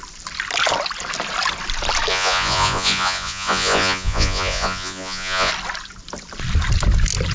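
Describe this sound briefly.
Water lapping and slapping against a sit-on-top fishing kayak's hull.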